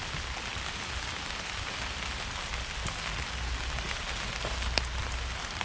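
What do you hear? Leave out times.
Rain falling: an even hiss with scattered sharper drop clicks.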